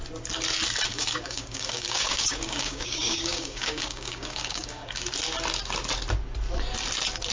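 Foil wrappers of 2014 Bowman Chrome football card packs crinkling in irregular bursts as the packs are handled and torn open.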